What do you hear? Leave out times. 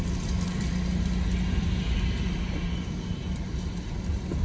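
Car driving, heard from inside the cabin.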